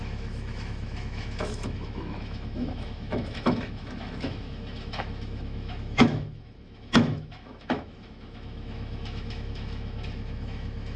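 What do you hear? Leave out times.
Ball-peen hammer blows on the rusty hub of a forage-chopper corn head's cutting wheel, knocking the wheel loose.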